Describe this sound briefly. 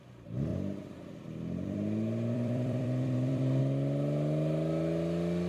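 Nissan Skyline GT-R R33's RB26DETT 2.6-litre twin-turbo straight-six revved while parked, heard right at the exhaust tip.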